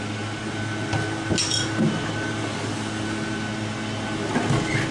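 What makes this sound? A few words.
wrench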